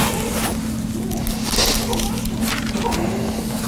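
Paper rustling as loose sheets and Bible pages are handled and turned at a pulpit, with two louder swishes, one right at the start and one just before two seconds in. A steady low hum runs underneath.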